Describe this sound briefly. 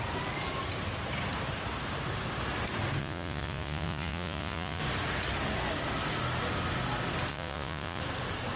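Street ambience.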